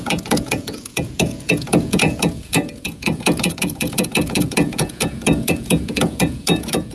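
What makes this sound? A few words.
spray can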